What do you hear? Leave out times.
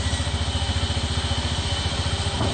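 Sawmill machinery running steadily with no cut being made, a fast, even low throb like an idling engine.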